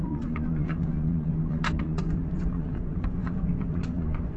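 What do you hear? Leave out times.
Light plastic clicks and taps of PVC ceiling-panel strips being handled and pressed together at a glued joint.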